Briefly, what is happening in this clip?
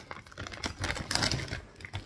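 Crunchy veggie chips being chewed and a plastic chip bag crinkling.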